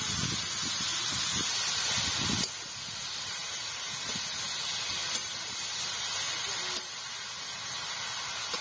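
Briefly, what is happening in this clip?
Grated carrot frying in hot ghee in a kadai: a loud, steady sizzle.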